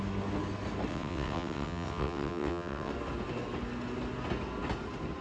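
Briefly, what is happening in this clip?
The nose-suspended (tsurikake) traction motors of Izuhakone Railway's Kode 165 electric car give a gear whine that climbs in pitch again and again as the car accelerates away, hauling a 5000-series EMU. Wheels clatter over rail joints and points underneath.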